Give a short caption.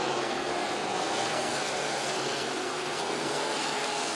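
A field of IMCA Sport Modified dirt-track race cars running their V8 engines at racing speed around the oval. It is a steady, dense engine drone, with the notes of several cars overlapping and wavering as they come around.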